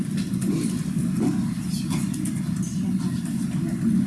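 Laptop keys clicking as someone types, over a steady low room rumble.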